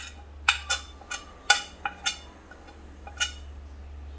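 A metal spoon clinks and scrapes against a dinner plate as spice powder is pushed off it: about eight sharp, irregular clinks, the last about three and a half seconds in, over a steady low hum.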